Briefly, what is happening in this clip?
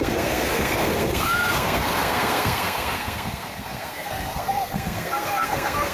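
Sea surf breaking and washing over shallow sand, with wind buffeting the microphone in a low rumble. A few short, high children's shouts break through now and then.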